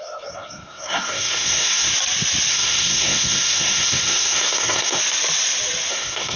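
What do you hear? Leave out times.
Narrow-gauge steam locomotive.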